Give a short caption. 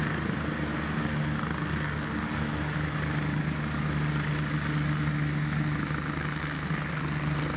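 Airbus EC145 twin-turbine helicopter hovering low and setting down, its turbines and rotor running steadily.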